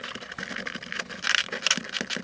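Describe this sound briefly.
Fast-forwarded sound of pliers working long metal clamp-nails loose from the cabinet board of an old stereo tower.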